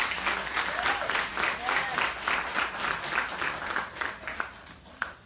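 Congregation applauding, with a few voices calling out, the clapping dying away near the end.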